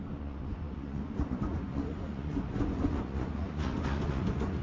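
Freight train passing behind a Siemens ER20 diesel locomotive: a steady low rumble, with the container wagons' wheels clicking over rail joints from about a second in, the clicks growing louder and more frequent near the end.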